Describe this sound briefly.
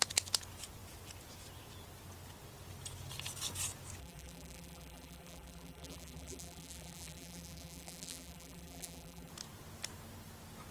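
Handling of a small single-serve plastic creamer cup over an enamel mug.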